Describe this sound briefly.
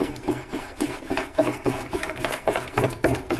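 Thick flour batter for pakoras being beaten in a bowl.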